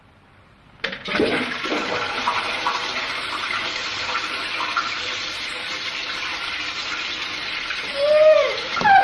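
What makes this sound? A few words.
toilet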